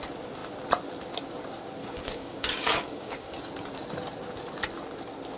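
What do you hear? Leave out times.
Freshwater eel sizzling steadily on a tabletop grill, overlaid by close-miked chewing of butter-grilled abalone.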